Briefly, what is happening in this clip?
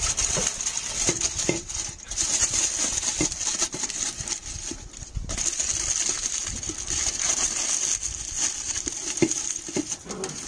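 Aluminium foil crinkling and rustling as it is pressed and crimped around the rim of a slow cooker pot, with scattered light clicks.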